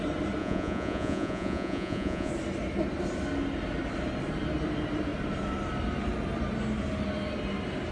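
Cabin noise of a Proterra Catalyst BE35 battery-electric bus under way: a steady road and body rumble with a faint electric drive whine that slides down in pitch about halfway through.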